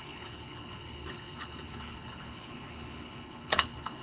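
A small blade prying a cracked rubber collar off the cylinder chamber of a Porter-Cable framing nailer: faint ticks, then a sharp double click near the end. A steady high-pitched tone runs underneath.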